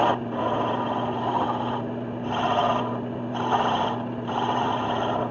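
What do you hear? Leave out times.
Wood lathe running with a steady hum while a hand-held turning tool cuts a spinning Osage orange spindle, the cutting hiss coming and going in short strokes.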